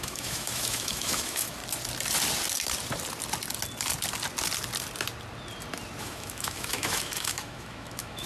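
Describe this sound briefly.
Dry leaves and twigs crackling and rustling underfoot and against brushing branches: a scatter of irregular snaps and crinkles.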